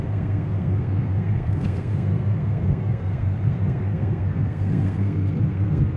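A steady low hum or rumble of background room noise, unchanged throughout, with a faint click about one and a half seconds in.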